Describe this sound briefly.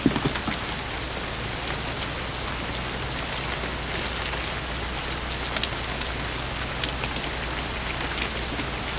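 Freezing rain falling on ice-glazed trees and ground: a steady fine hiss with many small scattered ticks and patters.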